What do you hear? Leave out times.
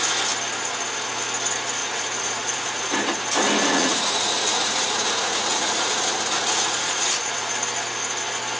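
Metal lathe running with its tool bit cutting the spinning steel workpiece.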